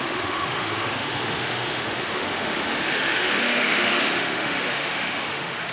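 Street traffic of small motorcycle engines, one growing louder to a peak about three and a half seconds in and then fading as it passes.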